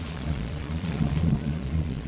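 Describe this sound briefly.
Thunder rumbling low and continuously, swelling and fading in several long waves.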